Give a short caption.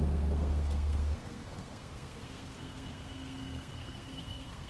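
Rain and rolling thunder.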